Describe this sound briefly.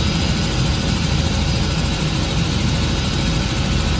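Helicopter rotor and engine running steadily in flight, heard from inside the cockpit: a loud low drone that swells and fades slowly and evenly, with a steady whine above it.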